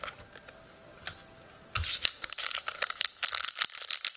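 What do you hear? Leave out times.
Foil wrapper of a hockey card pack being torn open and crinkled.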